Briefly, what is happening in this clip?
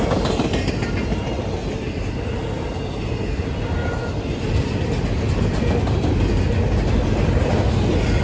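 Double-stack intermodal container train's well cars rolling past close by: a steady rumble of steel wheels on rail, with clacking as wheelsets cross the track.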